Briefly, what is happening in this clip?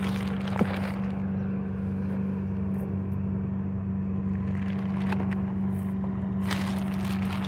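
Steady low hum of a motor running at an unchanging pitch, slowly growing louder.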